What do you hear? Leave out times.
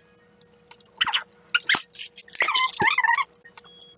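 Children chewing jelly beans with open mouths, the wet chewing coming and going in short bursts. A few sharp clicks and knocks come from the glass candy jar and its lid being handled.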